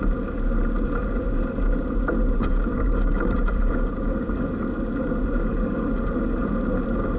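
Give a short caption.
Tyre rumble and jolting rattles of an eBike ridden over a rough, cracked towpath, picked up by the bike-mounted camera, with a steady low rumble and a faint steady whine underneath.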